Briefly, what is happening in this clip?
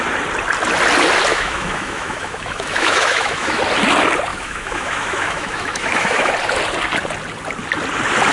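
Small sea waves lapping and washing over a pebble beach.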